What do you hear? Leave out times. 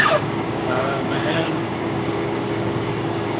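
Big-rig cab noise while cruising on the highway: a steady engine drone and road noise.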